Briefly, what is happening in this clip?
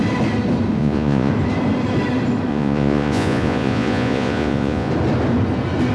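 Double-stack intermodal freight cars of a BNSF train rolling past close by: a loud, steady rumble and rattle of steel wheels on rail, with short high wheel squeals coming and going.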